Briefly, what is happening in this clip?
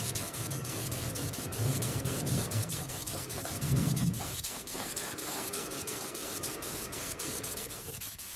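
Hand sanding: quick, repeated rubbing strokes of abrasive on a part, fairly faint and continuous.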